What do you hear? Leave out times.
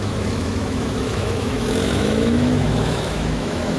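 City street ambience: car traffic running by.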